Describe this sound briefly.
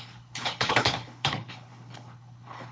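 Typing on a computer keyboard.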